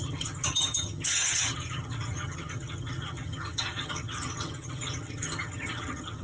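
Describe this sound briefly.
Paintbrush rinsed in a glass jar of water.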